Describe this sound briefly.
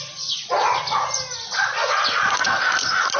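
Dogs barking in the kennel, with cloth rustling close to the microphone as the mask is adjusted.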